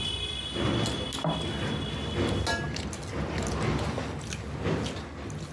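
Rice and curry being mixed and scooped by hand on steel plates, with eating sounds. About one and a half seconds in, a sharp metallic clink with a short ring as a steel tumbler is set down.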